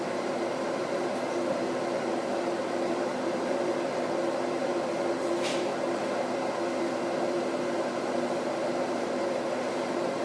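Steady droning hum of a running kitchen appliance motor, holding one even pitch throughout, with a brief faint sound about five seconds in.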